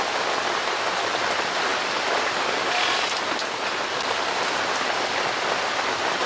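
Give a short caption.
Heavy downpour: dense, steady rain pouring onto wet asphalt and the roofs of parked cars.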